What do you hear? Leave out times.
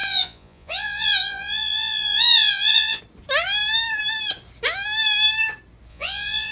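Kitten meowing over and over while pinned by a bigger cat in play-wrestling.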